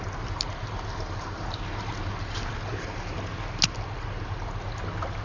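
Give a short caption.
Steady rush of running stream water, with a few sharp clicks.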